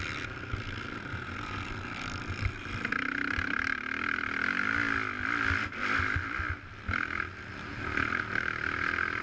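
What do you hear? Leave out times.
Race ATV engine heard from on board, running hard under load.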